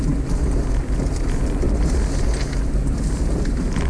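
Off-road 4x4 vehicle driving slowly over a dirt trail: its engine running steadily at low pitch, with wind on the microphone and scattered light knocks from the bumpy ground.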